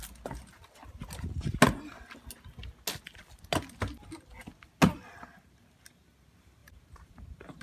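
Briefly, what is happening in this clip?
Stunt scooter on concrete.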